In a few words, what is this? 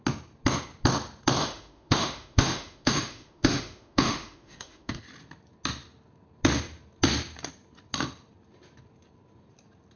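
hammer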